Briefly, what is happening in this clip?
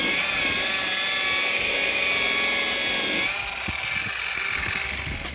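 Makita electric polisher running a cloth buffing wheel against a polished aluminium wheel rim: a steady motor whine with the scuff of the buff on the metal, its pitch wavering a little under load.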